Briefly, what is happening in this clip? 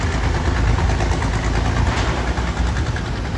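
A motor running steadily, with a low rumble and a fast, even fine ticking over it.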